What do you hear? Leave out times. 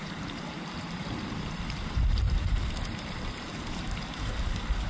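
Flour-coated pieces of wels catfish sizzling and crackling steadily in hot sunflower oil in a pan.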